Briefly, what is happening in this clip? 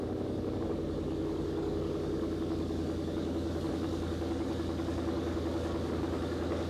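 2013 Mustang GT's 5.0 L V8 cold-starting: a brief crank.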